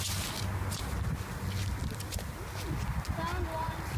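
Rustling of strawberry plants being parted by hand and footsteps in a dirt furrow between plastic-mulched rows, over a steady low rumble on the microphone. Faint distant voices come in near the end.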